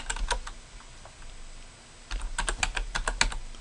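Computer keyboard keys tapped in two quick runs while a word is typed: a handful of keystrokes at the start, a pause, then another run of keystrokes about two seconds in.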